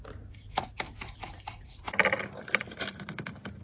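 Light, irregular clicks and scratches: a small N gauge model wagon handled on a cutting mat, and a brush working weathering powder onto the wagons. The scratching gets busier about halfway through.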